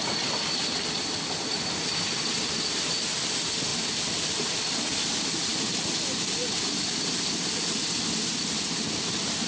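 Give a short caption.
Passenger train running at speed, heard from an open carriage window: a steady rumble and rush of air.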